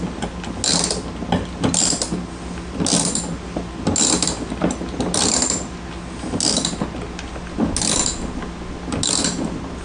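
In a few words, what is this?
ratchet wrench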